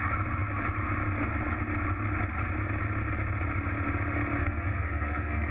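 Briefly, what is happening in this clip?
Racing go-kart engine running hard under load, heard loud and close from a camera mounted on the kart. Its note shifts a few times.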